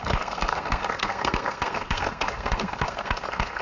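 A small group of people applauding, the separate hand claps standing out from one another.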